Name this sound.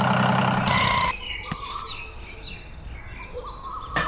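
toy tractor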